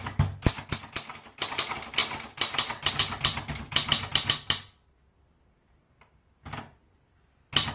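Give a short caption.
Triumph Tippa manual portable typewriter being typed on: runs of quick, sharp key strikes with short pauses between them.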